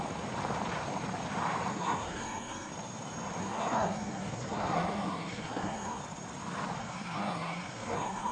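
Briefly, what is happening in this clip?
Military transport helicopter's rotor and turbine noise as it hovers low over the ground.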